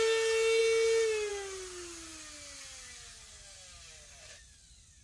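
Harbor Freight handheld rotary tool running at a steady high whine, then let go about a second in and spinning down, its pitch falling over about three seconds until it stops.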